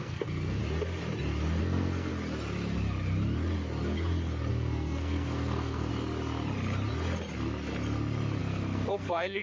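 Motorcycle engine pulling at low revs, its pitch rising and falling as the throttle is worked over a rough, rocky dirt track, with a steady rushing noise over it. A short shout comes near the end.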